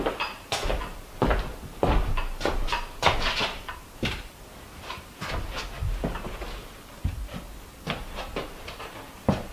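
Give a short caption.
Irregular wooden knocks, clatters and creaks as a cabinet frame of light lumber is handled, lifted and tipped upright onto a wood floor.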